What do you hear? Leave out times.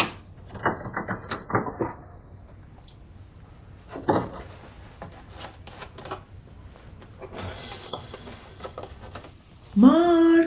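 Clicks and knocks of items being handled and shifted on the shelves of an open refrigerator, in scattered clusters.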